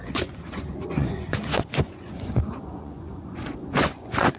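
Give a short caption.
Handling noise from a phone being carried and set down.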